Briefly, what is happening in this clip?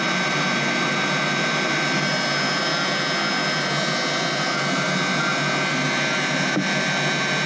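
Electric heat gun running steadily, a blower whoosh with a steady whine, shrinking heat-shrink tubing over crimped wire connectors.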